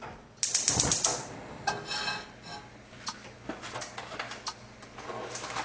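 Kitchen clatter of dishes and utensils being handled, with a loud quick run of sharp clicks about a second in, then scattered clinks and knocks.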